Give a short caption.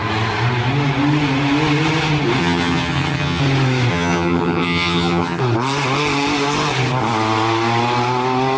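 Rally car engines revving hard, the pitch climbing and dropping repeatedly as the cars shift through the gears.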